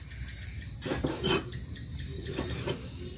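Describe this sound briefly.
A steady, high-pitched insect chorus.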